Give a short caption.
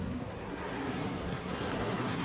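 Small ocean waves breaking and washing up a sandy beach.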